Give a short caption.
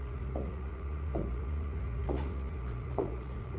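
Steady low machine hum.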